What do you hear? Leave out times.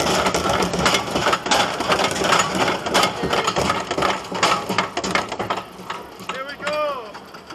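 Arrow suspended roller coaster train being pulled up its chain lift hill.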